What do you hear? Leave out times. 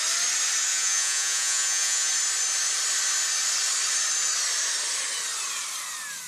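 Corded electric drill running continuously, scouring corrosion off a boat trailer's wheel hub and rim. Its whine sags in pitch and picks back up a few times as it bogs under load.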